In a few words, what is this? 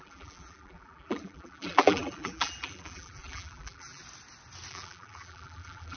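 trailer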